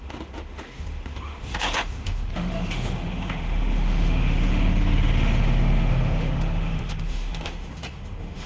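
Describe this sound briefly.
A few sharp clicks of screws and plastic printer parts being fitted by hand.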